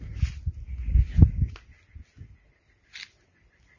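Low bumping and rustling handling noise as a guava stick is pulled out of the soil, with a few sharp clicks, dying away after about two seconds; one short rustle about three seconds in.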